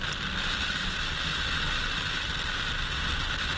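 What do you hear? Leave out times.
Car engine revving up as it pulls away.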